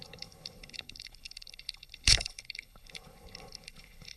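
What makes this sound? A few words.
speargun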